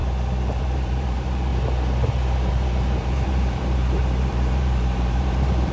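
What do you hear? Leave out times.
A small vehicle's engine running steadily while driving, with wind noise on the microphone.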